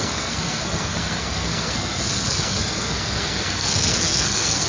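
Steady drone of the ferry's machinery heard on its open deck, with two hisses about two and four seconds in, the second longer.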